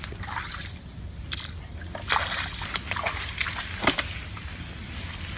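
Water sloshing and dripping in a metal basin as hands work a plucked chicken, with scattered small clicks. Two louder splashes or knocks stand out, about two and a half and four seconds in.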